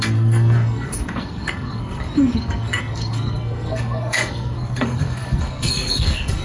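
Birds chirping in the background, with a few sharp clicks of a metal fork against a small tuna can and plate, the loudest about halfway through, over a low steady hum.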